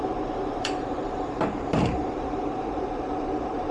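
Steady machine hum with a held tone from a 12 V 2000 W pure sine wave inverter and the induction cooktop it powers, running under a load of about 1,700 W (over 150 amps on the DC side). A few light clicks come in the first two seconds.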